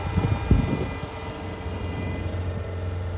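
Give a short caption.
John Deere 333E compact track loader working under load, its diesel engine running steadily with a high whine over it. Several knocks and clanks come through as it shoves a 40-foot steel shipping container across wet ground.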